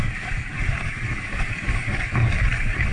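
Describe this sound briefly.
Mountain bike riding a rough trail: wind buffeting the microphone over a rumble from the tyres and frame, with scattered knocks and rattles as the bike goes over bumps.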